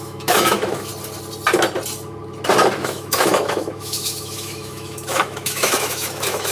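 Rusted sheet-metal scrap cut from a Willys Jeep CJ3B body being thrown into a pickup truck bed, clanking and rattling in several separate crashes about a second apart, each ringing briefly.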